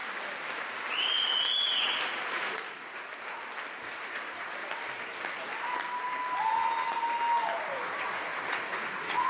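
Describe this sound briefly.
Audience applauding steadily, with scattered cheering shouts over the clapping.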